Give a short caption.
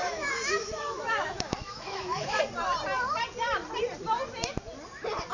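Many children's voices chattering and calling at once, high-pitched and overlapping without a break, with a few sharp clicks among them.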